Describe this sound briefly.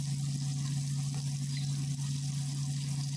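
Onion and tomato sizzling steadily in hot oil in a wok while being stirred, with a few light scrapes of the utensil.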